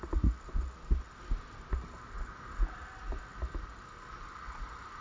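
Irregular low, dull thuds, roughly one or two a second, from footsteps and body movement jostling a body-worn camera, over a steady hum.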